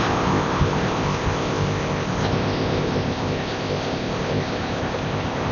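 Small waterfall cascading over rocks into a river: a steady, unbroken rush of falling and churning water.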